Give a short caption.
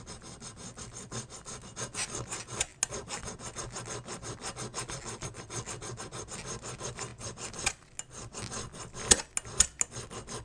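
A flat metal file rasping back and forth over the bare die-cast metal body of a Ferrari F50 model car in quick, even strokes.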